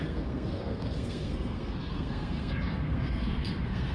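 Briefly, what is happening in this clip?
Steady low outdoor background rumble.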